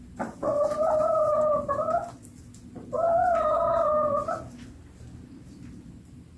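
White Leghorn chicken giving two long, drawn-out calls, each about a second and a half long, the first starting about half a second in and the second about three seconds in.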